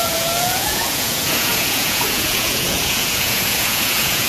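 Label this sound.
water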